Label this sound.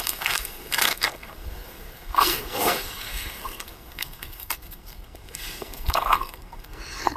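food wrapper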